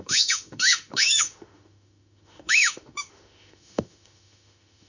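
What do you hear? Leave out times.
Rubber pig squeaky toy squeezed in a Siberian husky's jaws.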